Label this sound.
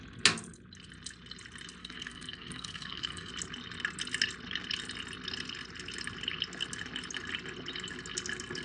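coffee brewer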